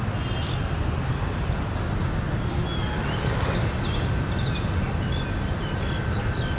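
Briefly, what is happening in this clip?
Steady low rumble of city traffic with many short chirps of small birds scattered through it.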